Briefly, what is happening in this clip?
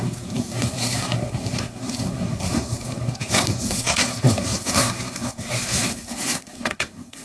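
A sheet of paper being folded by hand: irregular crisp rustles, crinkles and scrapes as fingers press, crease and slide along the folds.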